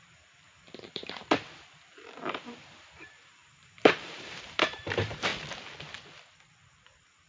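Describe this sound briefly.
Dodos chisel on a long pole chopping into oil palm frond bases.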